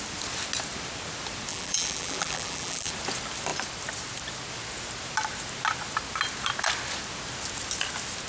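A wood campfire crackling and popping in irregular sharp snaps, with a loud pop about two seconds in and a quick run of pops around five and a half to six and a half seconds in.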